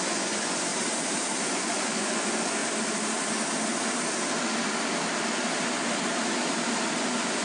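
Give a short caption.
Industrial microwave tunnel dryer running: a steady mechanical hiss of fans and drive.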